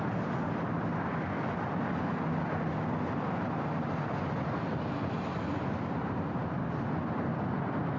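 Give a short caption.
Freight train of boxcars rolling past: a steady noise of steel wheels on the rails.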